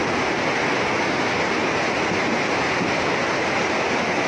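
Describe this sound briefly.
Fast, muddy river rushing over rocks in rapids: a steady, loud wash of water noise that does not let up.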